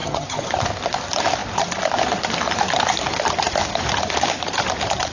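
Hooves of a string of horses walking on a paved lane: many overlapping, irregular clip-clops.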